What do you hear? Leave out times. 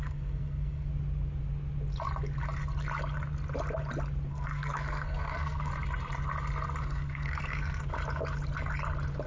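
Water pouring and trickling into a DAB E.sybox pump as it is primed, in spells that stop and start several times, over a steady low hum.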